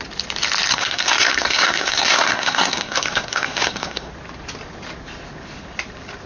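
A pack of 2011-12 Contenders hockey cards torn open by hand, its wrapper crinkling and crackling for about four seconds, starting about half a second in. After that only a few faint ticks.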